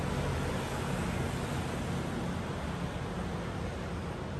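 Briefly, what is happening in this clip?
Steady city street traffic noise, a continuous even wash of sound.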